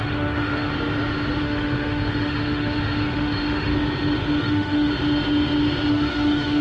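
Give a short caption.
Boeing 767-300ER's twin jet engines running at taxi power: a steady hum with a constant low tone and a faint high whine.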